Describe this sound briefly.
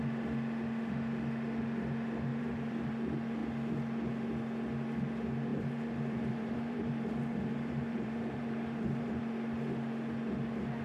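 A schooner's engine running steadily under way, a constant low drone with a strong unchanging hum.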